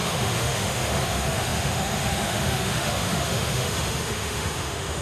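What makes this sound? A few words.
river rapids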